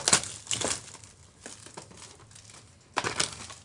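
Plastic shrink wrap on a sealed baseball-card box crinkling and tearing as it is stripped off by hand, in short bursts: near the start, about a second in, and again a little after three seconds.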